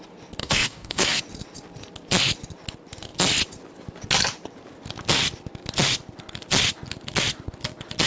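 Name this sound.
cordless power tool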